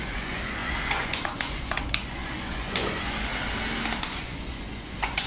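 Small electric motor of a toy remote-control car running as it drives over a tiled floor, with a few light clicks and taps scattered through.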